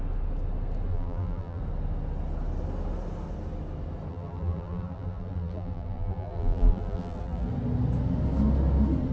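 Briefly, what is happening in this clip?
Cabin noise of a Volgabus-6271.G2 articulated city bus under way on compressed natural gas.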